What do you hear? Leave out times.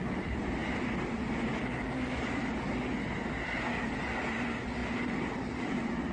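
An electric commuter train passing over a level crossing at close range.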